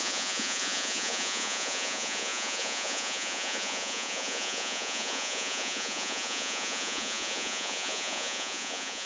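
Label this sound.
stream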